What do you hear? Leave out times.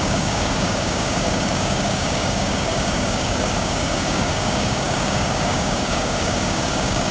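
Fire engine's engine idling steadily with a low, even hum.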